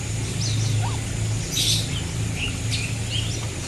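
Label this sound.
animal chirps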